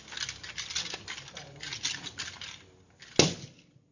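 Small wooden hand-held god's sedan chair used for divination, shaken by two bearers: a quick clattering rattle for about two and a half seconds, then one hard knock of the chair on the table near the end.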